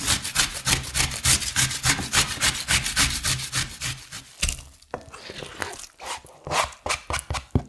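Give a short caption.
Cucumber being grated on a stainless steel box grater.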